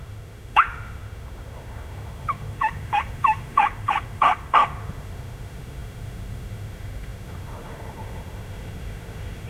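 Wild turkey calling: two sharp single notes about a second apart, then a rapid series of about eight notes that grows louder.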